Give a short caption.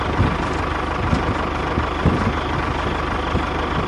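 Tractor engine running steadily at idle with a knocking beat.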